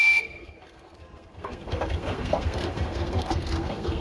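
A steam roller's whistle sounds and cuts off about half a second in. After a brief lull, a passing steam engine's rhythmic mechanical beat and rumble start up at about one and a half seconds.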